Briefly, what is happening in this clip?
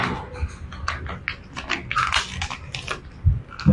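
Close-up table sounds of a meal: fresh lettuce and rice paper crunching and crinkling as a roll is wrapped by hand, with sharp clicks of a metal ladle against a bowl. The sounds come in irregular bursts.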